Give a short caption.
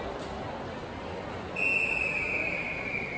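Referee's whistle giving two long, steady blasts over crowd murmur in a pool hall.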